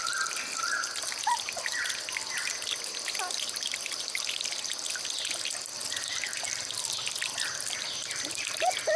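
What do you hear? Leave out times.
Water trickling and dripping, with bird chirps and a steady high-pitched drone behind.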